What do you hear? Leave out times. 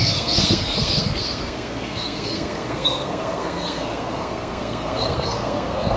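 Small bird chirping.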